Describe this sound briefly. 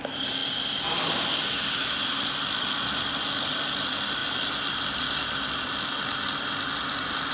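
A 2000 W handheld laser welder with wire feed welding an aluminium block, a steady hiss with a high whine and spatter.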